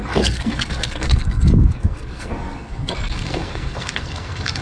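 Water splashing and dripping beside a small aluminium boat, with scattered light clicks and two low thumps about one and a half seconds in.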